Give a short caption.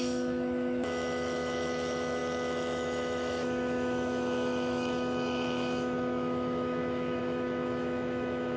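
Taiyo woodworking jointer running with a steady humming whine, its tone shifting abruptly several times.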